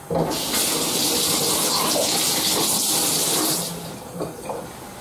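Kitchen faucet running, water splashing into the sink with a steady hiss, shut off about four seconds in.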